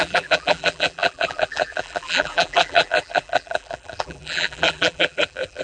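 A man laughing, a long run of short rapid bursts, about five a second, with a brief break after about four seconds before it picks up again.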